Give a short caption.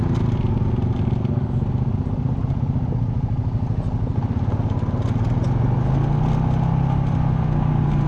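ATV engine running under way on an off-road ride, its pitch falling and rising several times as the throttle is eased off and opened again.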